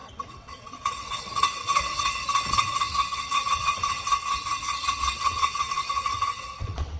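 A bell ringing nonstop: a steady high ringing with a fast, even rattle to it, which breaks off for a moment near the end. Dull thuds on the hall floor sound underneath.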